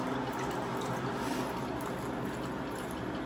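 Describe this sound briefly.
Bengal tigress lapping water from a metal basin, soft wet lapping and dripping over a steady background hum.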